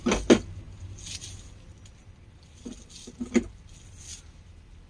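Plastic knocks and clicks as a plastic stand base is fitted onto the plastic back of an all-in-one computer: two sharp knocks about half a second in, then a few more around three to three and a half seconds, with light scraping between.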